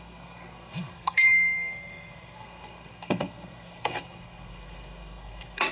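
A single bright ding about a second in, ringing on for about a second, then a few light metallic clinks and a short clatter near the end, typical of a rice cooker's metal pot and lid being handled.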